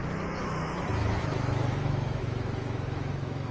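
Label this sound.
vehicle engine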